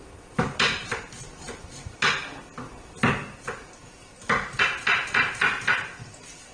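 Knife chopping shallot on a wooden cutting board: a few separate knocks, then a quick run of about six chops in just over a second near the middle, and one last knock near the end.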